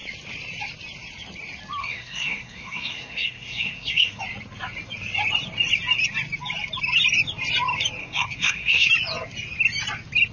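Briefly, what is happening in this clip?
A flock of young white Muscovy ducks peeping.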